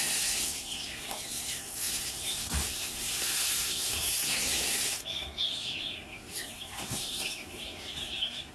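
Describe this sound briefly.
Rustling with scattered clicks and knocks.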